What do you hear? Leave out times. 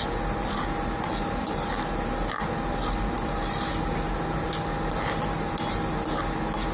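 Metal slotted spoon stirring cashews and almonds frying in ghee in a nonstick kadai, with frequent short scrapes and taps against the pan over a low sizzle.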